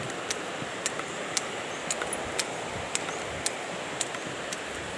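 Footsteps on a concrete footpath: a short, sharp step sound about twice a second at an even walking pace, over a steady outdoor hiss.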